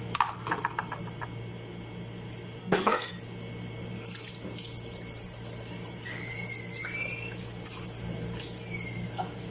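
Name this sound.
dishes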